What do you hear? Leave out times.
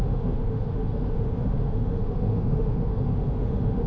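Car driving along a road: a steady low rumble of engine and tyre noise with a faint even hum.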